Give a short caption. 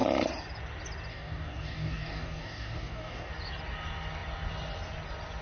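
Steady low rumble with faint bird chirps scattered throughout.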